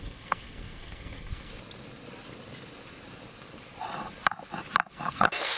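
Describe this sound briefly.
Hand grinding of ginger and cumin on a stone slab, a low rough scraping, with a few sharp knocks.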